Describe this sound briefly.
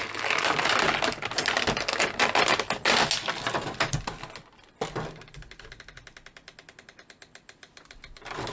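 Stiff plastic packaging crinkling and clicking as an action figure and its accessories are handled out of the tray.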